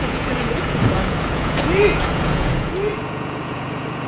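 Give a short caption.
Emergency vehicle engines idling with a steady low hum.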